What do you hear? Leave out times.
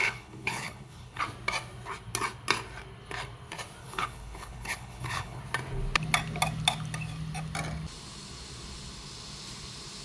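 Metal spoon stirring and scraping coarse semolina as it dry-roasts in a metal pan: a quick, uneven run of scrapes and clicks.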